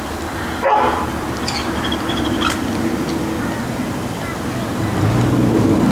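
A dog barks once, about a second in, over a faint steady background hum. Faint high chirps follow, and a low rumble rises near the end.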